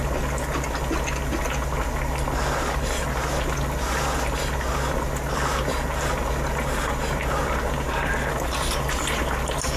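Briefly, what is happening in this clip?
Pot of gopchang jeongol boiling on a portable gas burner: a steady, quiet bubbling and hiss.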